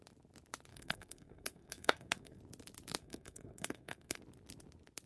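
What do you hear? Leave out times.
Wood fire crackling.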